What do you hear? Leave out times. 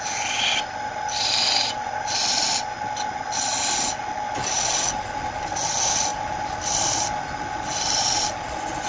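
A wood lathe runs with a steady hum while a hand-held turning tool cuts grooves into the spinning wood blank, a hissing scrape with each pass.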